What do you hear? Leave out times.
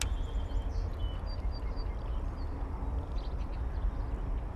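Wind rumbling on the microphone.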